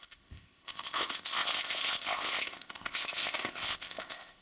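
Foil wrapper of a Panini Chronicles football card pack being torn open and crinkled by hand, a run of crackling from about a second in until near the end.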